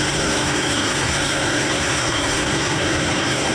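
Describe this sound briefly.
Fujima HPB302 electric pressure washer running with a steady motor hum and spray hiss.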